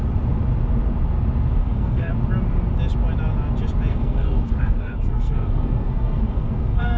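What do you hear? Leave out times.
Steady engine and tyre drone inside the cabin of a 2004 Seat Ibiza 1.8 20V turbo cruising on an open road, with faint voices over it.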